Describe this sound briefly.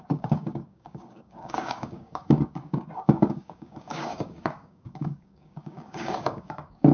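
Small cardboard figure boxes being ripped open by hand.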